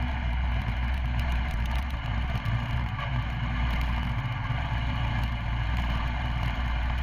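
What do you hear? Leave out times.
Coleman CT200U mini bike's 196cc single-cylinder engine running steadily under way, loud and close.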